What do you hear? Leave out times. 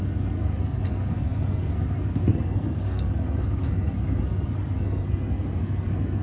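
Steady low rumble and hum of airliner noise heard inside the cockpit.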